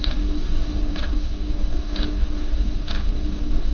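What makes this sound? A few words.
clock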